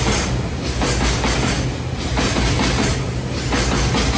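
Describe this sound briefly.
Freight train of tank wagons passing at speed, its wheels clattering over the rail joints in a steady rhythm of clicks over a continuous rumble.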